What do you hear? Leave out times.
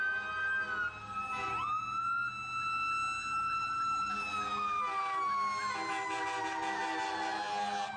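Several fire apparatus sirens sounding together as the vehicles pass.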